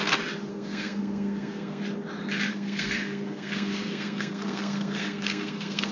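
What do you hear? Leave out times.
Irregular light scrapes, knocks and rustles of handling over a steady low electrical hum.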